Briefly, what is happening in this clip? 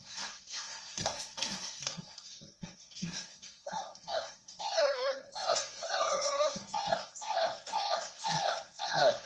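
German shorthaired pointer puppies playing: scuffling with short yips.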